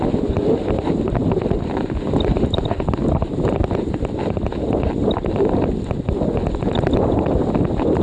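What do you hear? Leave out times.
Storm wind buffeting a handlebar camera's microphone while a Scott Speedster CX bike rolls over a snowy path, with a constant scatter of small rattles and knocks from the bike.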